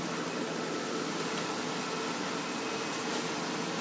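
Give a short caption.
Industrial paper-handling machine with a conveyor carrying stacks of paper, running with a steady mechanical noise.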